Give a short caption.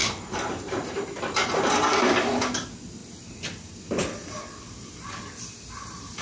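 Hand tools working on a garden tractor's steel frame: scattered metal clicks and clanks.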